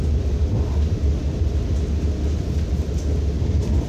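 Steady low rumble of background noise, with no other distinct sound.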